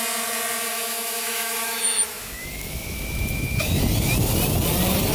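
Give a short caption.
3DR Iris quadcopter's electric motors and propellers humming steadily in a hover.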